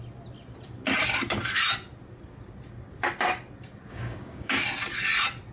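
Brief scrapes against a stainless steel plate as soft rice-flour dough pieces are pressed and shaped on it, three times, with two sharp metallic clinks close together a little past the middle.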